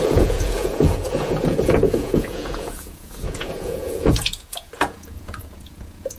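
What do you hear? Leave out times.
Whole-house water filter sump being unscrewed from its head.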